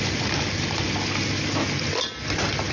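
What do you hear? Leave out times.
Onions and tomatoes sizzling steadily in a hot rice cooker pot as pipis are added, with about six sharp clacks of shells knocking against the metal pot, one ringing briefly.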